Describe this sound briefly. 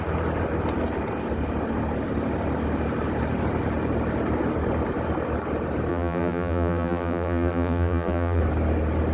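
Steady riding noise heard from on board a moving motorcycle: its engine running with wind and road noise, among other traffic on the road.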